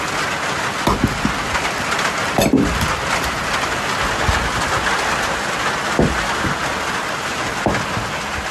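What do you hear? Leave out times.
Steady rain.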